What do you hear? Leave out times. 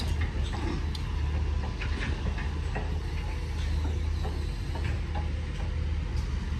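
Diesel engines of heavy construction machinery running steadily with a low drone, with occasional metallic knocks and clanks.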